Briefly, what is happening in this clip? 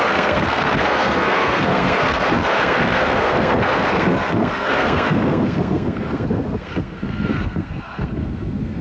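Helicopter running close by, a steady engine whine over heavy rotor noise.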